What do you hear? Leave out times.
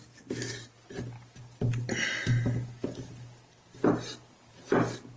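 A folding knife slicing a firm tomato on a wooden cutting board. Soft cutting and rubbing sounds come first.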